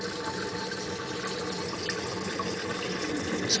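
Tap water rushing steadily through a small home-made Tesla disc turbine built from CDs, the turbine running at full water pressure, with a faint steady hum under the water noise.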